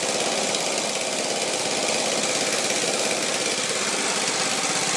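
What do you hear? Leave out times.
Briggs & Stratton Intek 15.5 HP single-cylinder OHV engine (Powerbuilt 500cc) running steadily on its first startup, with no throttle cable fitted.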